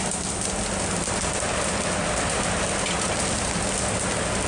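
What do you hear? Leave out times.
Thick bone-in beef steaks sizzling on a grill over glowing embers, fat flaring in the flames with a steady crackle and scattered sharp pops. A steady low hum runs underneath.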